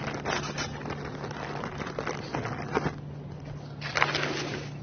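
Clear plastic zip bag crinkling and rustling as it is handled, with several short sharper crinkles, the loudest about four seconds in.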